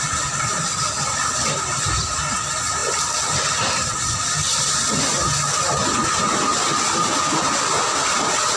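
Steady outdoor hiss with a few steady high tones running through it, growing a little louder and busier over the last few seconds.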